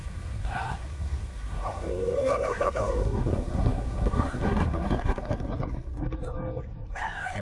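Two riders on a Slingshot reverse-bungee ride whooping and laughing as the capsule is launched, with one long wavering whoop about two and a half seconds in. Wind rushes over the microphone from about three and a half seconds in as the capsule flies upward.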